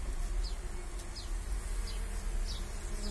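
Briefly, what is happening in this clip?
Honeybees buzzing around an open comb, the wavering hum of their wings rising and falling.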